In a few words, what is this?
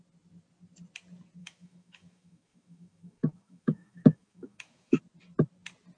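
clicking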